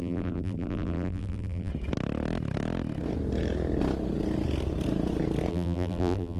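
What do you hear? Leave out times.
Sport quad engines, among them a Yamaha Raptor 700R's big single-cylinder four-stroke, running hard along a sandy dirt trail, the pitch rising and falling with the throttle. Constant clatter and scraping of dirt and debris and wind buffeting on an onboard camera mic ride over the engine sound.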